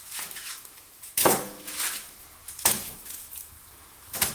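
Split firewood being loaded into a steel wood stove's firebox: three sharp wooden knocks about a second and a half apart, the first the loudest with a brief ring.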